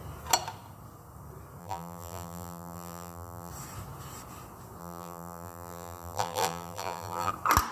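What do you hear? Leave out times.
Rag wiping and handling sounds on a cast motor end housing over a steady shop hum, with a few light clicks and knocks.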